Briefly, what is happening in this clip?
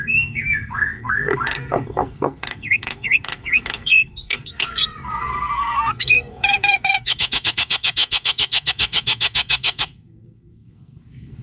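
Common myna calling.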